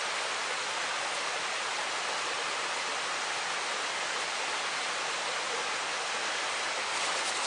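Steady rush of a waterfall. Near the end a plastic bag crinkles as it is handled.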